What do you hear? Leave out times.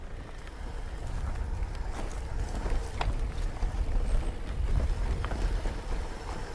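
Riding noise from an electric mountain bike on a rough, rocky track: a steady low rumble of wind on the microphone and tyres, with a few sharp clicks and rattles from the bike.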